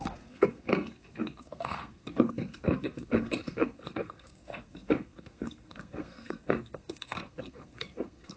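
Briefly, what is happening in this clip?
Chalk coated in clay paste being bitten and chewed close to the microphone.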